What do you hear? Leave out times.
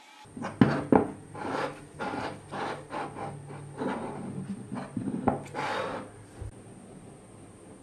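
Hands handling and assembling a miniature four-cylinder model engine.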